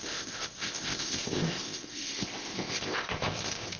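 Hands rustling and crinkling a plastic sheet and a vinyl motorcycle seat cover as the cover is pulled and tucked over the seat base, with scattered light clicks and crackles.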